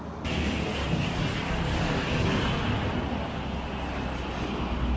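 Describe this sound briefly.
Outdoor road-traffic ambience picked up by an action camera's microphone on a lakeside walk, with low rumbles of passing cars.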